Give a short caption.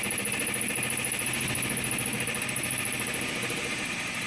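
Vertical milling machine running with a fly cutter taking an interrupted cut across a steel hydraulic shaft to mill wrench flats: a steady rapid chatter of the single cutting tip striking the metal, with a thin high whine over it.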